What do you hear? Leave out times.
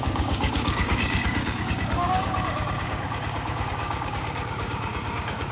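Single-cylinder diesel engine of a công nông farm truck running with a fast, even chug.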